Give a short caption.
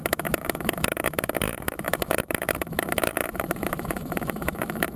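Mountain bike riding fast over a rough dirt road, heard from a camera mounted on the bike: a steady rumble of wind on the microphone and tyres on loose dirt, with constant small knocks and rattles from the bumps.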